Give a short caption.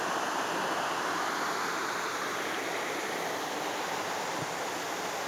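Small waterfall and stream water rushing steadily over rocks into a clear pool, its tone shifting slowly.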